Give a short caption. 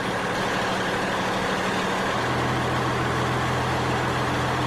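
Fire truck's engine running steadily under way, heard from inside the cab as a constant drone with a steady hum.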